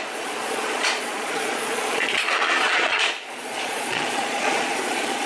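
A 2002 eMac's tray-loading optical drive being opened to take a disc: a few sharp clicks and knocks of the tray and disc being handled, over a steady hiss. The sound cuts off suddenly near the end.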